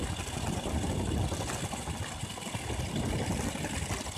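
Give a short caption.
Battery-powered remote control car driving fast over a rough road, heard from a phone riding on its front.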